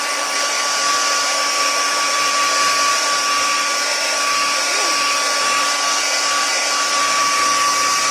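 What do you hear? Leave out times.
Handheld hair dryer blowing steadily: a constant rush of air with a thin, steady whine.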